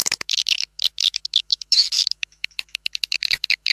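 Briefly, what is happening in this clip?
Swiftlet lure call: dense, rapid twittering and chirping of edible-nest swiftlets, an edited calling track made to draw swiftlets into a swiftlet house. It is full of abrupt cut-outs that chop the chirping into short stuttering bursts.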